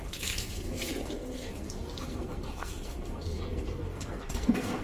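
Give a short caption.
Short bursts of wet scrubbing and splashing as a plastic brush is worked over a soaked dog's coat.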